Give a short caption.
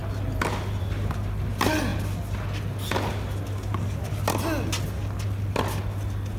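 Tennis rally.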